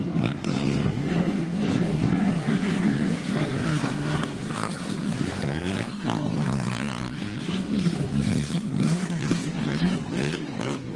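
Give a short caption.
Racing ATV engines revving around a motocross track, their pitch rising and falling again and again as riders throttle on and off through the turns and jumps.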